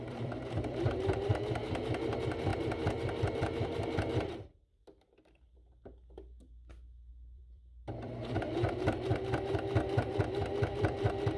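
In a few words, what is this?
sewing machine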